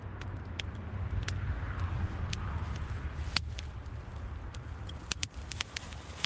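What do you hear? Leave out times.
Wood fire crackling.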